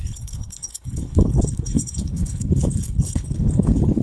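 Rumbling wind and handling noise on a phone's microphone during a walk, louder from about a second in, with a light metallic jingling throughout.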